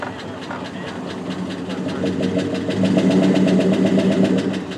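Z71 pickup truck's engine running as it reverses a boat trailer down the ramp, with a rapid ticking over the steady hum; it grows louder for a couple of seconds past the middle, then eases back.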